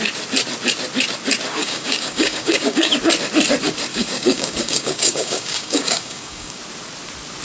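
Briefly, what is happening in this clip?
Irregular scraping, rustling and small clicks of hands working at the base of a young tree, close to the ground.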